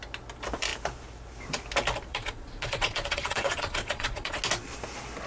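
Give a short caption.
Typing on a computer keyboard: several quick runs of keystrokes separated by short pauses.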